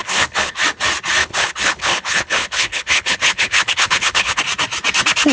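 Hardware-store sanding block scrubbed back and forth over a painted fabric-and-paper altered book page: a fast, even rasping of about seven strokes a second that quickens toward the end. The block is barely cutting through the dried paint. A brief voiced hum comes right at the end.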